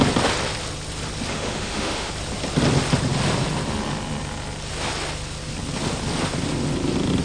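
Sea and wind ambience, with waves swelling three times over a steady low hum.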